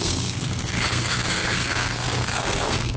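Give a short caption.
Wrapping paper on a gift box and ribbon rustling and crinkling under the hands, an uneven run of small crackles as the ribbon is wound around the box.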